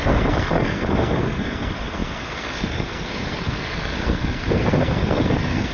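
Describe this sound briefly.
Motorcycle engine running while it is ridden along a bumpy dirt track, with road and wind noise that jolts and surges.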